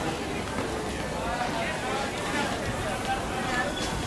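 Passers-by talking, their voices over the steady background noise of a busy pedestrian street.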